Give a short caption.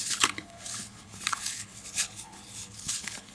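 Dry, compressed red dirt blocks crumbled between the fingers: irregular gritty crunches and crackles, with the soft hiss of powdery soil sifting down onto a pile of loose dirt.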